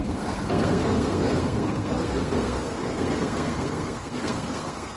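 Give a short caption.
Scallops in their shells pouring out of a tipped wire cage into a metal hopper.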